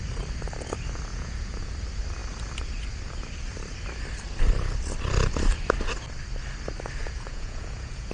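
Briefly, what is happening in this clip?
Domestic cat purring steadily, picked up close by a microphone on its collar while it is petted.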